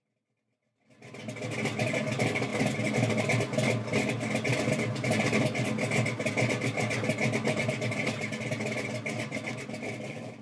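A car engine running loudly with a rough, rapid pulsing, starting suddenly about a second in and cutting off near the end.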